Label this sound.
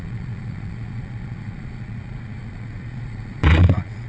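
rig machinery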